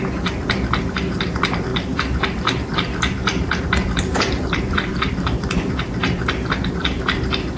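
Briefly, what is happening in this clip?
A cat lapping water from a pet water fountain.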